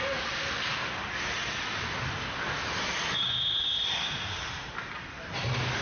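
Ice hockey rink noise: skates scraping and hissing on the ice. There is a short, high referee's whistle blast about three and a half seconds in and a sharp thud near the end.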